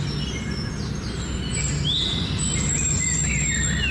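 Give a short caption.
Small birds chirping in clusters of quick rising and falling calls, over a steady low hum.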